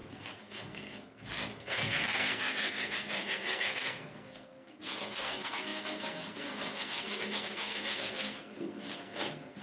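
Small stiff-bristled hand brush scrubbing a plastic comb with rapid back-and-forth strokes, several a second. The scrubbing comes in two spells of about three seconds each, with a short break between.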